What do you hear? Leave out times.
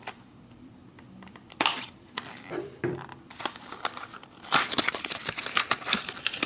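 Cardboard carton of a food tube being opened by hand: a few light taps.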